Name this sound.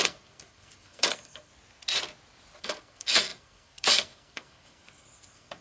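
cordless drill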